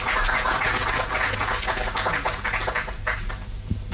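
Audience applauding, a dense patter of claps that thins out and fades near the end.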